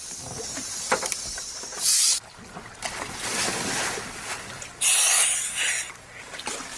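A diver dropping off a boat into the sea: a short splash about one and a half seconds in and a louder splash about four and a half seconds in, over a steady background of wind and water.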